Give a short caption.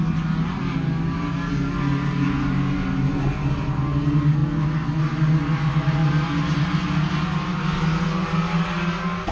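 Volkswagen Gol race car engine heard from inside the stripped, roll-caged cabin. It is blipped up and down several times.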